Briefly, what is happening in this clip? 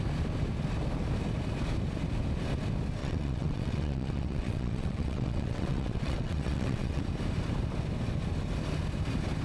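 Motorcycle riding at steady road speed, heard as a loud, even low rumble of wind buffeting the microphone mixed with engine and tyre noise, with no distinct engine note or shifts standing out.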